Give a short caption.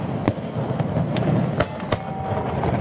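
Aerial firework shells bursting in a continuous display, with sharp bangs coming close together.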